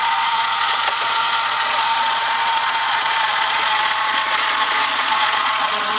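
Small electric gear motor running steadily with a constant whine, winding up the string that drives a homemade Rube Goldberg machine.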